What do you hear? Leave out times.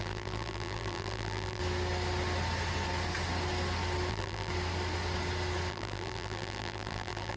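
Recycling truck's engine running steadily with its hydraulic grapple crane working.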